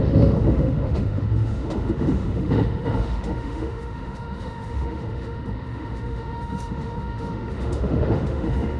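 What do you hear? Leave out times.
Running noise of a JR West 289 series electric limited express, heard from inside the passenger car: a steady rumble of wheels on rail.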